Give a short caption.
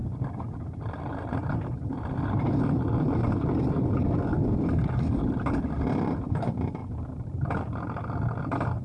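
Alpine coaster sled running down its steel tube track: a steady rumble from the wheels on the rails, with occasional clicks and knocks.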